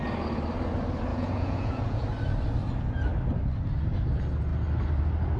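Steady wind rumble buffeting the microphone of a moving bicycle, with a crosswind from the left.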